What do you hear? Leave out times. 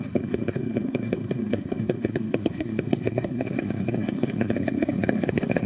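A drag-race motorcycle's single-cylinder engine running through an open racing exhaust, idling with a rapid, even firing beat.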